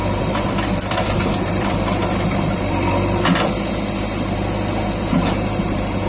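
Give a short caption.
Diesel engines running steadily at idle: a Swaraj 744 XM tractor standing with its trolley.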